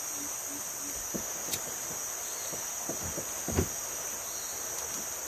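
Steady high-pitched chorus of insects in riverside forest, with a few short soft knocks, the loudest nearly four seconds in.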